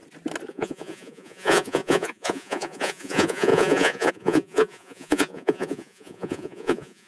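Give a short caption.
Irregular rustling, clicks and light knocks of seat-belt webbing and metal buckles being pulled out from under a motorhome's dinette seat.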